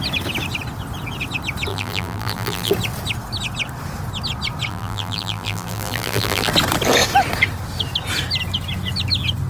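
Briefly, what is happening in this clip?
Young chicks peeping constantly in short, high notes.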